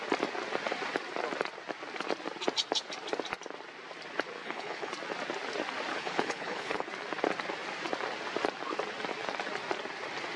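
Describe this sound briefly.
Steady rain falling on leaves and wet ground, a dense crackle of drops.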